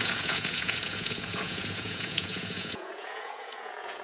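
Fish steaks sizzling as they are laid one by one into hot mustard oil in a kadai. About three seconds in, the sizzle drops abruptly to a quieter, thinner hiss.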